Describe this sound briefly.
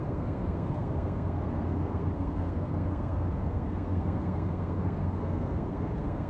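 Steady road noise of a car driving, heard from inside the cabin: tyre and engine noise with a low hum.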